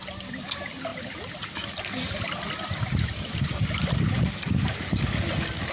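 A man chewing and eating with his fingers, with a few wet mouth clicks and a run of low chewing sounds from about two and a half to four and a half seconds in, over a steady trickle of running water.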